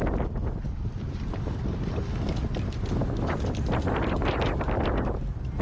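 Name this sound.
wind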